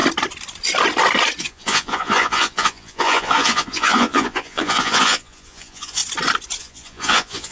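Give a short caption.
Kitchenware being handled and lifted out of a plastic tub: an irregular run of clattering and rustling.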